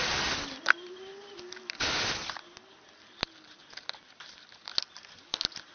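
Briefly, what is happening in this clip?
Cordless drill-driver running in three short bursts.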